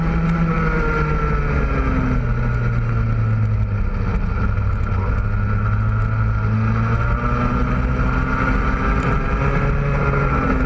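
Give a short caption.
100cc two-stroke kart engine at racing speed, heard onboard. Its pitch climbs along each straight and drops away sharply when the driver lifts for a corner, several times over.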